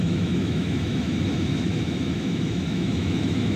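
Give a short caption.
Jet airliner's engines and airflow heard from inside the passenger cabin during the climb after takeoff: a steady, loud rumble with faint steady higher tones over it.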